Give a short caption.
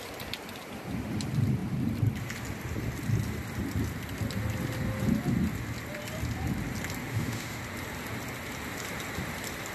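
Heavy rain pouring steadily on vegetation and ground.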